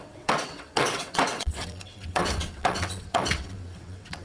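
Meat cleaver chopping chicken wings on a thick round wooden chopping board: sharp chops about every half second, with a short pause midway.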